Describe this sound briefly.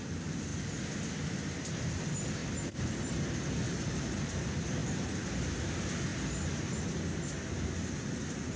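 High-capacity hot air popcorn machine running: a steady, loud mechanical rumble with a hiss.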